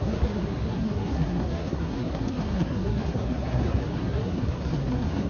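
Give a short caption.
Vehicle driving over desert ground: a steady, unbroken rumble of engine and road noise, heaviest in the low end.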